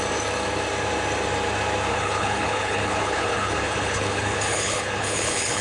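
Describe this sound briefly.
Wood lathe running with a steady hum while a hand-held turning chisel cuts and scrapes the spinning wooden table leg, the cutting noise swelling and easing in stretches.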